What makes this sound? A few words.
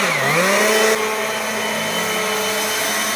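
leaf blower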